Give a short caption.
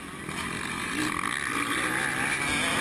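Motocross bike engine heard close up from an onboard camera, revving up and falling back again and again as the rider accelerates, shifts and slows for corners.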